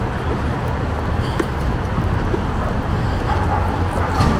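Outdoor city street ambience: a steady low rumble with a few faint ticks.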